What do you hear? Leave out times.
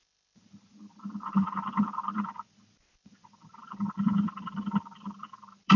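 Substrate-borne vibratory courtship signals of a male Habronattus jumping spider, picked up by a phonograph-needle vibration sensor and played back as sound: intermittent buzzing bursts over a low hum, with scattered sharp clicks.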